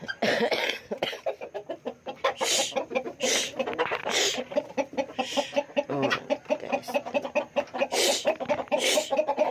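Hen clucking in a fast, steady run of short clucks while her eggs are collected from the nest. Several short scratchy noises are mixed in.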